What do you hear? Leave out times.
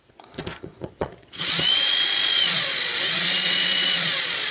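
Cordless drill-driver tightening the centre screw of a 1/5-scale RC pull starter, after a few light handling clicks.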